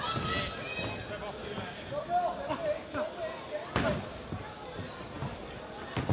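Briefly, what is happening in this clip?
Shouting voices from ringside during a live boxing bout, in a large hall. Several sharp thuds from the ring come through.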